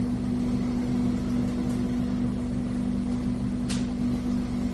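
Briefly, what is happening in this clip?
A steady low hum over a faint hiss.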